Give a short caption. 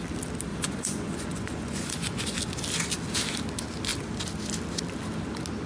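Scattered light clicks, taps and rustles of small parts being handled while a VW fuel pump is taken apart, with about a dozen sharp clicks standing out. A faint steady hum runs underneath.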